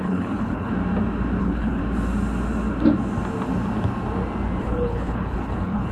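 Electric commuter train rolling slowly into a terminus platform, heard from the driver's cab: a steady low running noise with one sharp click about three seconds in.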